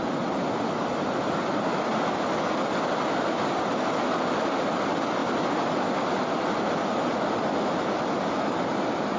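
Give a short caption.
Steady rush of flowing river water, an even noise with no breaks.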